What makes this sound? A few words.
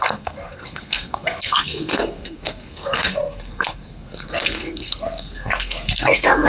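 chewing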